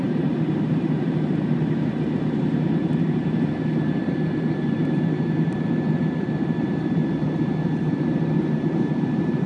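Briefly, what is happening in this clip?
Steady jet engine and airflow noise inside the cabin of an Airbus A321 climbing after takeoff: a deep, even rush with a thin, steady high whine over it.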